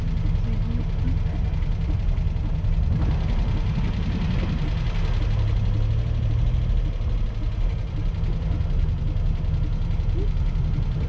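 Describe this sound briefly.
The three-cylinder engine of a 1984 Daihatsu Hijet 1000, running steadily and heard from inside the cabin while driving, with road noise.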